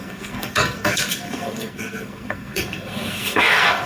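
Metal cutlery clicking and tapping against a serving tray and a small steel bowl while eating: a few sharp, separate clicks, then a brief rushing sound near the end.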